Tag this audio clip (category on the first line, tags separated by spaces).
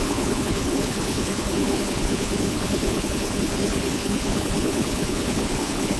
Soundscapes > Nature
artistic-intervention data-to-sound field-recording modified-soundscape raspberry-pi weather-data